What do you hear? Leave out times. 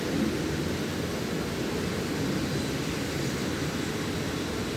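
Passenger train hauled by an EU07 electric locomotive running into the station.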